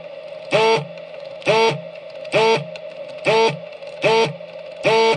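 Electric desoldering gun's vacuum pump whirring in short bursts, eight times at about one a second, each burst rising in pitch as it spins up. Each burst is the trigger sucking molten solder from a joint as the parts are removed from the board. A faint steady hum runs underneath.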